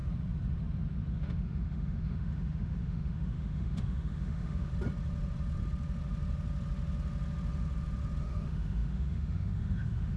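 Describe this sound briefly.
Jeep Wrangler's engine idling and crawling at low revs over rock, with a steady low rumble and a few faint clicks.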